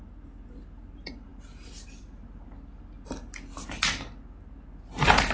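Computer keyboard and mouse: a few scattered clicks and key taps over a faint room hum, with a louder short burst of taps near the end.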